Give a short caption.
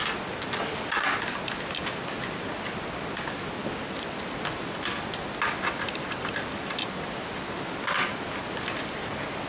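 Small screwdriver turning screws into a netbook's plastic bottom cover: scattered light clicks and short scratchy turning sounds, with a few sharper clicks of screws and plastic being handled.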